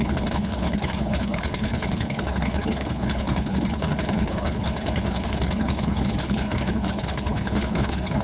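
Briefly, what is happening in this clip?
A car doing a long burnout: its engine is held at high revs while the rear tyres spin on the line.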